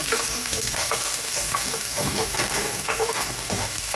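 Chopped garlic and ginger sizzling in hot oil in a nonstick wok, with a wooden spatula scraping and clicking against the pan as it stirs.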